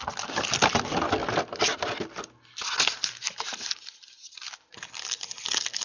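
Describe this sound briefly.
Packaging of a trading card box being torn open and crinkled by hand: dense, irregular crackling and rustling that comes in spells, with a few short pauses.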